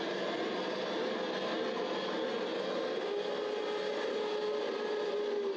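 LGB G-scale model locomotive running along the track: a steady noise with a whine from its motor and gears that wavers at first, drops a little in pitch about halfway through, then fades just before the end.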